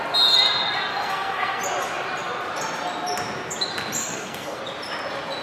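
Basketball game sounds in a gym: spectators chattering, a basketball bouncing on the hardwood floor, and short high squeaks from sneakers on the court.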